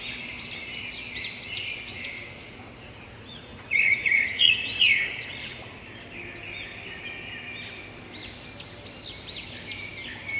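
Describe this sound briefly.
Small birds chirping and twittering.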